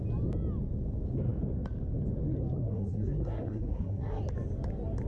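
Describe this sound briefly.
Steady low rumble of wind buffeting an action camera's microphone.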